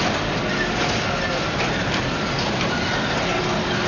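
Amusement-park ride running: a loud, steady rumble and rattle of ride cars rolling on their track.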